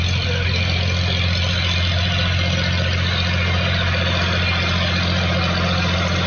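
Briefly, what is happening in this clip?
John Deere 5105 tractor's three-cylinder diesel engine running steadily under load while pulling a disc harrow through dry soil.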